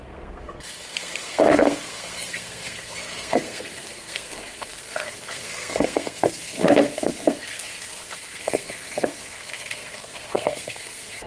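Fresh green peppers being handled in a bowl: a series of irregular short knocks, the two loudest about one and a half seconds in and about six and a half seconds in.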